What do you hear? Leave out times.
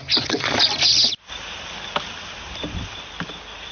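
Birds chirping and calling in a string of changing bursts. Quick high chirps come first.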